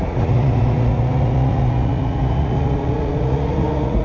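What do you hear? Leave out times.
Suzuki Bandit 600's inline-four engine heard from the saddle.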